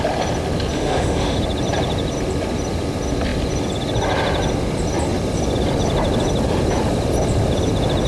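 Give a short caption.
Night ambience at a bush waterhole: insects calling.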